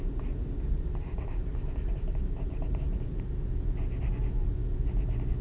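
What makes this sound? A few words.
colored pencil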